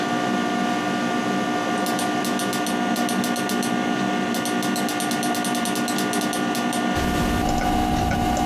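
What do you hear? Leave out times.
Macintosh SE running with a steady hum, and several quick runs of rapid ticking from a disk drive reading as a disk window opens.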